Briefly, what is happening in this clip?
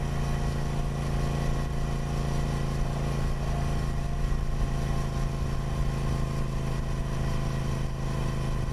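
Triumph Speed Twin 1200's 1200cc parallel-twin engine running steadily through its stock exhaust.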